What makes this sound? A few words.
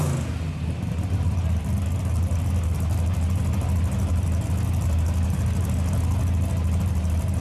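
truck engine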